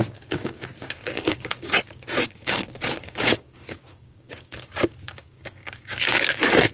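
Green foil sticker packet being torn open and crinkled by hand: a run of short rips and rustles, a pause of about a second midway, then a longer tearing rustle near the end.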